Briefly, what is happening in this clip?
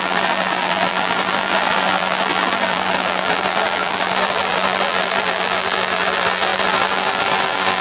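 Kubota ARN460 combine harvester's diesel engine and threshing machinery running steadily with a constant drone while it cuts rice.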